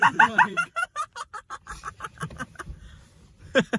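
People laughing: a burst of rapid ha-ha pulses that trails off over the first three seconds, then a short laugh again near the end.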